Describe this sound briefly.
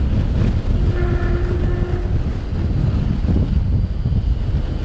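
Wind buffeting the microphone of a camera on a mountain bike riding fast down a grassy track: a steady, loud, low rush that goes on throughout, with the tyres rumbling over the ground underneath.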